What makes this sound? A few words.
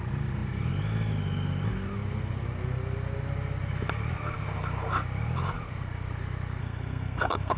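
motorcycle engine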